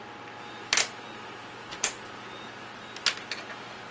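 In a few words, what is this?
screwdriver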